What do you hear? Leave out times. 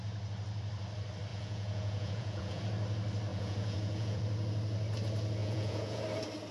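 Diesel-hauled Bangladesh Railway intercity express train passing at speed.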